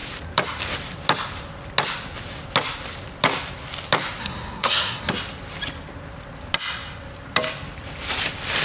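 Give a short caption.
A machete chopping green bamboo.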